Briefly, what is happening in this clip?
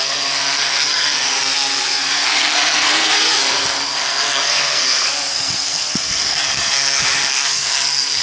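MikroKopter quadcopter's four electric motors and propellers buzzing in flight, the pitch rising and falling again and again as it hovers and manoeuvres.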